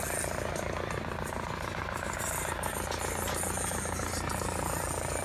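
Air ambulance helicopter approaching to land, its rotor beating rapidly over a steady low engine hum, growing slightly louder in the second half.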